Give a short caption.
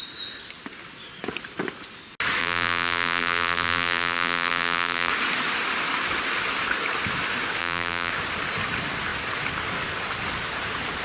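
Footsteps on stone steps and a bird's brief high call.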